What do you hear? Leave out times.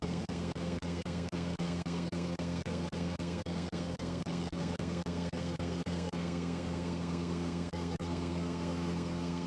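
A 1957 Cessna 182's Continental O-470 flat-six engine and propeller droning steadily in flight, heard from on board.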